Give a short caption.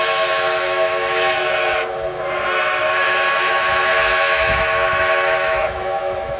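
Steam locomotive chime whistles. A multi-note whistle sounds three long blasts over the rumble and clatter of a moving train.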